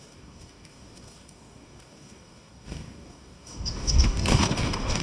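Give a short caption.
Short high bird chirps from small songbirds, scattered and frequent, over rustling.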